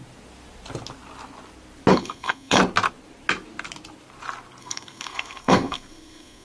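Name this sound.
objects handled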